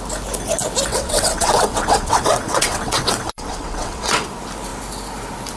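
A knife cutting down through a whole pineapple's tough rind and flesh on a cutting board: a run of small crackling crunches, then one sharp knock about four seconds in.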